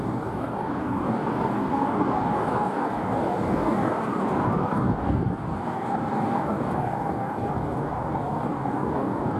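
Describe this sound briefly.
Steady vehicle noise from emergency vehicles running at the station apron, mixed with road traffic. A faint steady whine holds throughout, with no siren sounding.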